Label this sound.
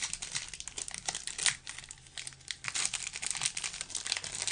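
foil wrapper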